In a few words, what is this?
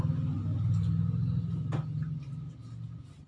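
engine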